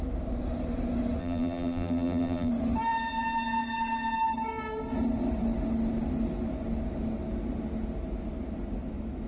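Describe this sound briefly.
A WAG-9 electric locomotive sounds four loud, long horn blasts.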